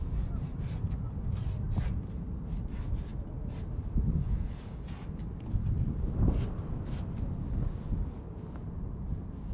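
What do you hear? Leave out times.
Wind buffeting the microphone in a steady low rumble.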